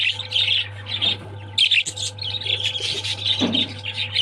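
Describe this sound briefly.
A group of budgerigars chattering: a continuous warble of many quick chirps and squawks.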